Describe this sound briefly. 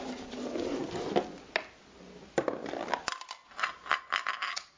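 Marbles rolling and clattering through a homemade marble run of cardboard, wooden sticks and plastic parts, with many sharp clicks as they drop and bounce.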